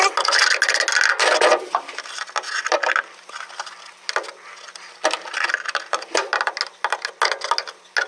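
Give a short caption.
Flathead screwdriver scraping and clicking in the O-ring groove of a gas furnace's draft inducer housing, prying out the old O-ring and scraping the groove clean. It makes scattered scratchy clicks.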